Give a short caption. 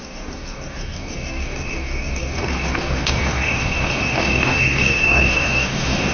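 Night insects, crickets, calling.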